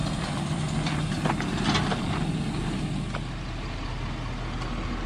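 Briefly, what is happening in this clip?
Truck engine running steadily at low revs, with a few faint clicks.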